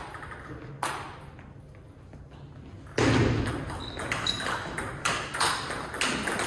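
Table tennis ball clicks: two lone bounces about a second apart, then a loud hit about three seconds in and a quick back-and-forth of clicks roughly every half second as a rally goes on, echoing in a large hall.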